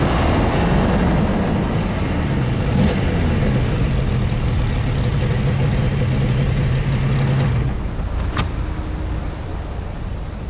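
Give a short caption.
Suzuki RG Gamma two-stroke motorcycle being ridden.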